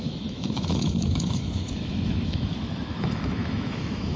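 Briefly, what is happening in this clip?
Skateboard wheels rolling over pavement: a steady rumble with sharp clicks here and there as the board crosses cracks.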